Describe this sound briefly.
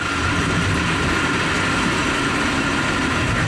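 Drive machinery of a mechanical multi-storey car park moving the car pallets. A click.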